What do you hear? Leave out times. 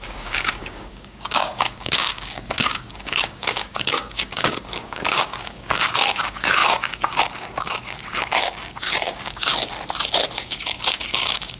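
A dog crunching and chewing peanut butter toast, close up: many irregular, crisp crunches.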